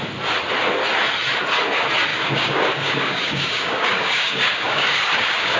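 Electric dog clipper running and shaving through a Shih Tzu's matted coat: a faint low motor buzz under a steady hissing cutting noise that wavers as the blade moves through the hair.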